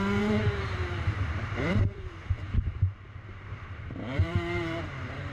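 Dirt bike engine under riding load: it revs up and holds, shuts off about one and a half seconds in with a few sharp knocks while off the throttle, then accelerates again about three and a half seconds in and holds a steady pitch.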